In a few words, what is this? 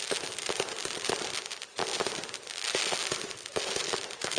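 fireworks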